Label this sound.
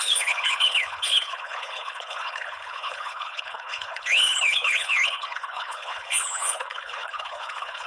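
thrush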